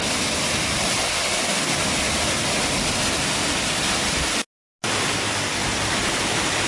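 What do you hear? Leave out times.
Tall waterfall plunging into a rock pool.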